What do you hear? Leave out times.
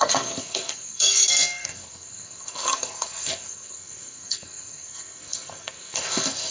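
A steel measuring cup knocking and clinking with a ring against a metal kadhai as rice flour is tipped into boiling water.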